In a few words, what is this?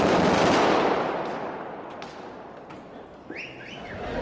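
fireworks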